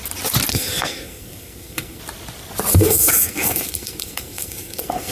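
A trading card being slid into a clear plastic sleeve and rigid top loader: a few short rustles, scrapes and clicks of plastic, with a quiet stretch in the middle.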